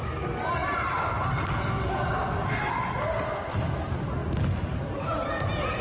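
Futsal ball being kicked and bouncing on a wooden sports-hall floor, a handful of sharp knocks with echo from the large hall, among voices calling out.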